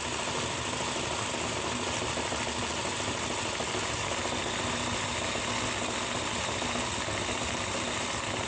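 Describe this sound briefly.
A toy turtle's small electric gear motor and plastic gearbox whirring steadily while powered from a bench supply at about 17 V, well above its battery voltage.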